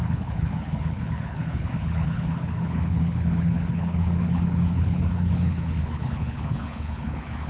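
Truck engine running steadily with a low hum, which weakens about six seconds in; a faint high hiss comes in near the end.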